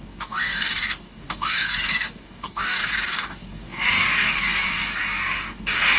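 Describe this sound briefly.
Vulture calls played back through a device speaker.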